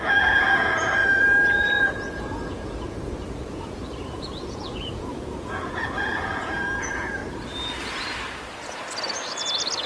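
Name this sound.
rooster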